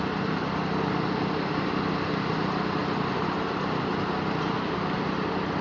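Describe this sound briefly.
A small engine running steadily at a constant speed.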